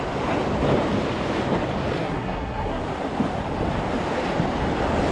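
Wind buffeting the microphone over small waves washing and splashing against jetty rocks: a steady rush of surf noise.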